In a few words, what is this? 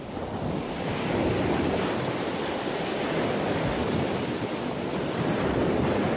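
ocean waves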